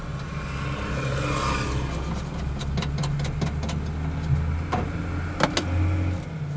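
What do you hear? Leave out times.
Road traffic: vehicle engines running, swelling and fading as they pass, with a few small sharp clicks.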